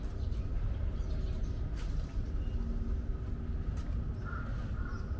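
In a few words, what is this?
crow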